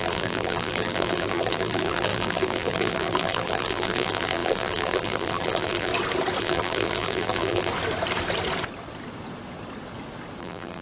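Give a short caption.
Small spring-fed headwater creek trickling and burbling over rocks, a steady running-water sound.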